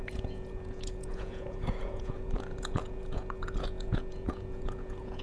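Close-miked chewing and mouth sounds of a person eating by hand, with irregular wet clicks and smacks. A steady low hum runs underneath.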